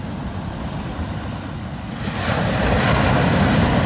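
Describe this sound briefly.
Surf breaking on a sandy beach, the rush of a wave washing up the shore.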